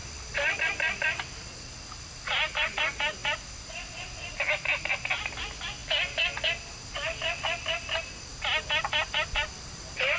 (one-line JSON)
{"title": "Taomi Ln., Puli Township - Small ecological pool", "date": "2015-08-10 22:43:00", "description": "Frogs chirping, Insects called, Small ecological pool, Dogs barking", "latitude": "23.94", "longitude": "120.94", "altitude": "463", "timezone": "Asia/Taipei"}